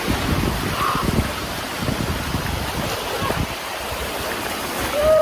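Sea surf washing on a beach, with wind buffeting the microphone in gusts. About four and a half seconds in, a short cry falls in pitch over it, the loudest moment.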